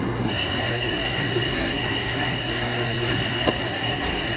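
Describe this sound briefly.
Bakery machinery running steadily.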